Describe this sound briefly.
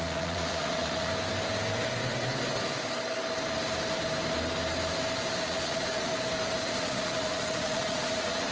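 Street-watering truck at work: its engine and pump run steadily under the hiss of the water jet, with a steady high hum held throughout.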